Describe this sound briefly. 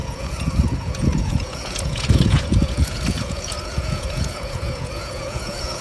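Low gusts of wind rumbling on the microphone over the faint steady whine of a scale RC crawler's electric motor and drivetrain as it drives over loose slate, with a few light clicks.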